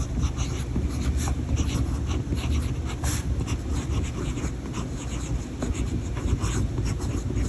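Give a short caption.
Kaweco Sport fountain pen with a broad steel nib writing on grid notebook paper: faint scratching of the nib, with many small ticks as strokes start and lift.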